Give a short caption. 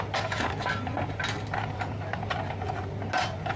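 Metal clicks, clinks and knocks as a cut-off saw's vise screw is turned and a steel bar is set into the vise.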